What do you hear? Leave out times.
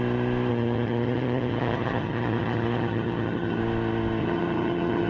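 Sport motorcycle's engine and exhaust at speed on a race track, picked up close from the tail section.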